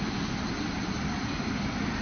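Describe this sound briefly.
Moscow metro train braking into an underground station.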